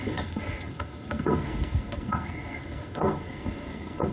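A stick crushing raspberries in a glass carafe of sparkling water, its end tapping the glass in a few light, scattered knocks, the loudest about three seconds in.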